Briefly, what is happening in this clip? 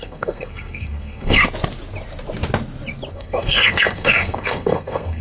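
Young hens fighting.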